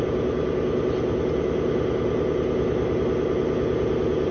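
Air jack running steadily with a fast, even chatter as it lifts a combine harvester's drive wheel toward clearing the floor.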